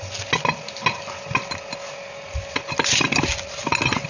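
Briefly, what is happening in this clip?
Metal clinks and knocks of heavy steel parts, a pulley and a lathe chuck, being handled and set down on a steel plate.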